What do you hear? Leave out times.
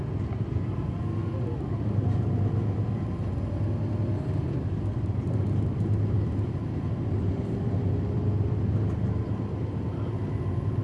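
NABI 40-foot suburban transit bus with a Cummins ISL9 diesel engine running under way: a steady low engine drone.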